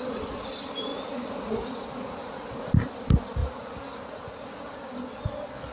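Bees buzzing steadily around a colony being opened for its honey. Three dull knocks come in quick succession about three seconds in.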